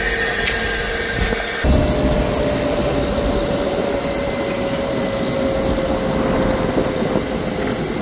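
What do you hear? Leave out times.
Trane TVR 7G inverter VRF outdoor unit running in its cooling test run: a steady machine hum with whining tones.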